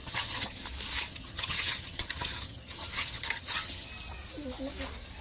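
Raw fish pieces being turned and rubbed by hand on a steel plate: irregular soft clicks and wet handling sounds as the pieces knock against the plate.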